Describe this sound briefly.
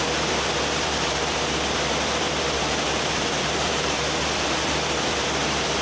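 Steady even noise of machinery running, a constant hiss with a faint low hum and faint steady tones, without change.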